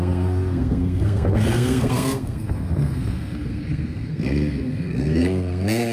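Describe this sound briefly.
Off-road racing vehicle's engine revving hard, its pitch rising and falling repeatedly as the throttle is worked.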